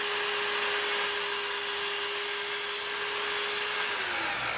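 Sliding miter saw running with a steady motor whine; about four seconds in its pitch dips slightly as the blade loads up in the wood.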